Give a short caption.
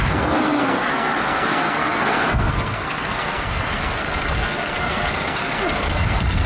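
Fire trucks driving past one after another, engines and tyres rumbling as each goes by.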